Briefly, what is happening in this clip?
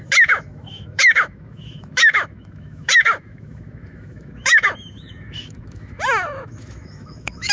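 Grey francolin calling.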